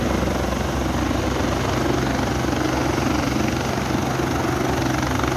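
Large turbine helicopter running on the ground after landing, main and tail rotors turning at a steady speed; the engine and rotor noise is loud and unchanging.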